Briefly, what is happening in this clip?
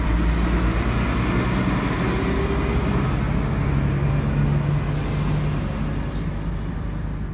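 PESA SA135 diesel railbus pulling away, its engine note and a high whine rising in pitch as it gathers speed.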